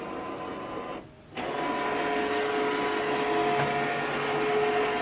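Canon PIXMA TS3151 all-in-one's scanner unit running a scan: a steady mechanical whine with a few held tones from the carriage motor. It breaks off for a moment about a second in, comes back louder, and stops abruptly near the end.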